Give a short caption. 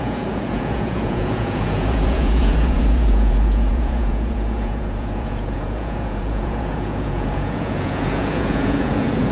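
Background road traffic.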